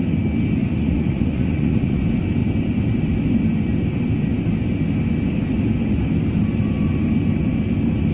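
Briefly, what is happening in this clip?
An Airbus airliner's jet engines heard from inside the cabin as a loud, steady roar during the climb after takeoff.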